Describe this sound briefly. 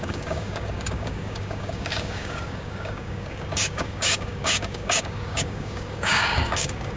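Scattered sharp clicks and knocks of plastic parts being handled under a car's dashboard.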